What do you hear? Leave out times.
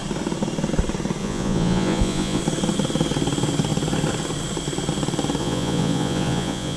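Electric stand mixer running steadily, its twin beaters whipping aquafaba (chickpea water) into stiff meringue-like fluff as guar gum is added.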